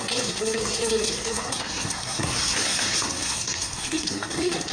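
Battered mushroom pieces deep-frying in hot oil in a small saucepan: a steady sizzle dotted with small crackles, swelling briefly near the middle.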